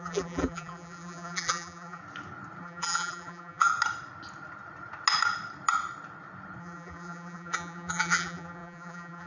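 Spoon clinking and scraping against ceramic plates and a bowl while eating: a dozen or so sharp clinks at irregular intervals, some in quick pairs, over a steady low hum with a faint steady high whine.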